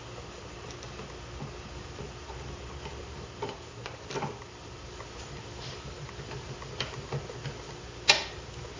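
Scattered light clicks and taps of a hand screwdriver and small screws on the metal diaphragm cover plate of a T-80 diving compressor head as the screws are started by hand, with a sharper click near the end.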